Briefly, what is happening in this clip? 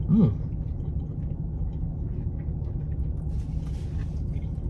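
People chewing and eating.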